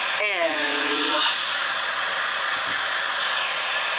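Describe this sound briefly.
Ghostly voice sounds from the spirit-board game playing through a phone's speaker.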